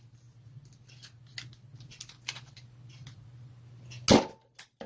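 Small clicks and scrapes of a screwdriver prying at the switch inside an angle grinder's plastic motor housing to work it loose, with one loud sharp click about four seconds in. A low steady hum sits underneath.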